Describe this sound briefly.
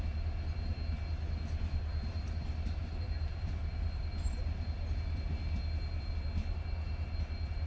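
Indian Railways passenger coaches rolling past over the tracks: a steady low rumble of wheels on rail with a thin, steady high whine over it.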